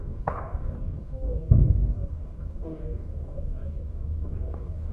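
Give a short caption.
Background murmur of voices in a large hall over a steady low hum.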